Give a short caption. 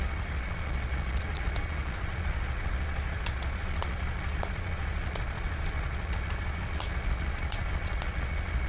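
Fire crackling.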